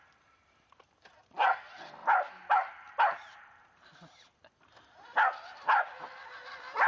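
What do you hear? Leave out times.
West Highland white terrier barking at a moving remote-control toy truck: four bursts of rapid, sharp barks, about four to eight in each.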